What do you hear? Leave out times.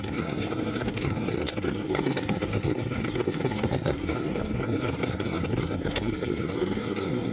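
Mountain bike descending a rough dirt and gravel road: steady rush of wind on the microphone over the rumble and rattle of tyres on loose ground, with a few sharp knocks from bumps.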